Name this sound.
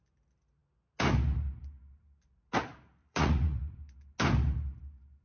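rifle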